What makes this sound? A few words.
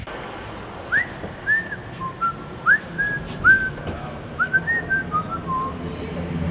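whistling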